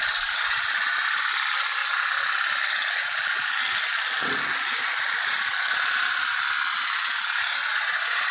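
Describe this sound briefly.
Toy pop-pop tug boat's flame-heated steam engine running, a steady fast rattling buzz that keeps up without a break.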